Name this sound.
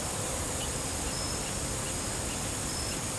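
insect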